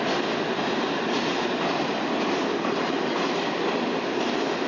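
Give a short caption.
R46 subway train pulling into an underground station, its wheels giving a steady loud rumble on the rails.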